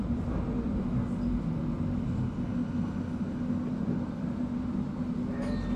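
Inside a Pesa low-floor tram running slowly on street track: a steady low rumble with a constant hum from the running gear and traction motors. Near the end a steady high tone starts, and a couple of sharp clicks follow.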